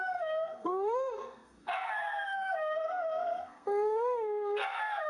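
Small black-and-tan dachshund howling: about five drawn-out calls in a row with short breaks between them. Some bend up and back down, and others step down in pitch partway through.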